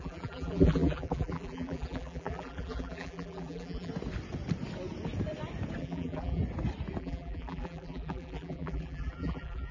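A show-jumping horse's hoofbeats cantering on sand footing, with a louder thud about half a second in.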